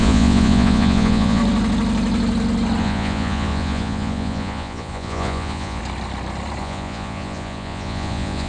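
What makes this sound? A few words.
truck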